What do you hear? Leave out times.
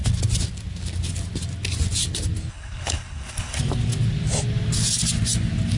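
Gloved hands scraping and rustling through frozen leaves and snow in a stone fire pit.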